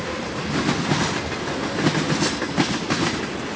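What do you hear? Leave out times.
Freight train of tank cars and boxcars rolling past, its wheels clacking over the rail joints in a steady repeating rhythm over a low rumble.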